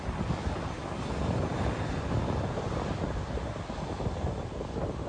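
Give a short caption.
Wind buffeting the microphone with a rough low rumble, over the steady jet noise of a twin-engine Airbus A330 airliner on final approach with its landing gear down.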